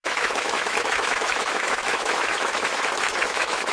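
Applause from many people, starting suddenly after a split second of silence and holding steady.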